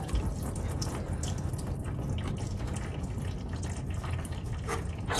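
Diesel fuel running out of a disconnected fuel line at the fuel filter, a little fountain fed from the tank above with no shut-off, splashing and dripping steadily while the new line is fitted.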